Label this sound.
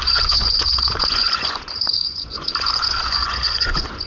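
insects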